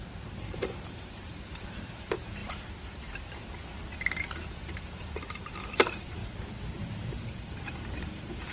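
Handling noises of a hooked softshell turtle held on a stick above a bucket of water: a few scattered light knocks, the sharpest about five and a half seconds in, and two short scraping rustles, over a steady low background noise.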